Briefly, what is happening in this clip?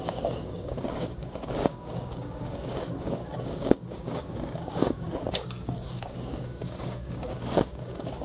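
Close-miked chewing of matcha shaved ice: a continuous crackling crunch with sharp, louder crunches at irregular intervals.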